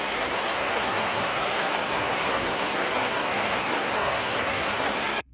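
Steady rain, an even hiss that cuts off suddenly about five and a half seconds in.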